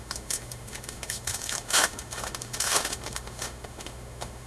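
Foil wrapper of a baseball card pack being torn open and crinkled: many quick crackles, with two longer rustles a little after one and a half and two and a half seconds in, then quieter handling near the end.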